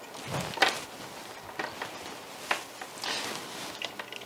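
Rubber power cord of a rotary tool being uncoiled and handled on a wooden desk: soft rustling with a few light knocks and clicks.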